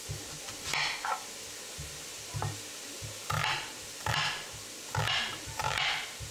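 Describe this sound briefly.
Chef's knife chopping onion on a plastic cutting board: about ten irregular knocks of the blade through the onion onto the board. Under them a steady sizzle of onions frying in a Dutch oven.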